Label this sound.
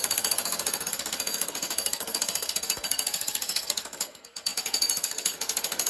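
jackhammer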